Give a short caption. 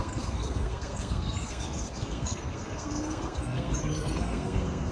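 Busy city street ambience: a steady low rumble of traffic, with faint short high chirps here and there.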